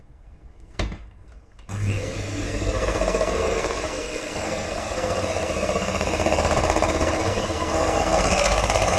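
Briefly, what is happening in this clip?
Electric hand mixer running steadily, its beaters whisking a thick cream and banana mixture in a stainless steel bowl.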